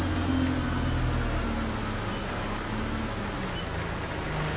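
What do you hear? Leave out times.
Alexander Dennis Enviro200 single-deck bus heard from inside the saloon.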